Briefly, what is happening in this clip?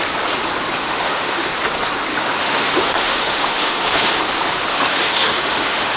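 Steady running water of a stream.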